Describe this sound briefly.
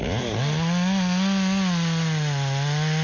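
Two-stroke chainsaw running at high revs, cutting hard maple. The engine note drops and picks up again several times as the throttle is eased off and squeezed.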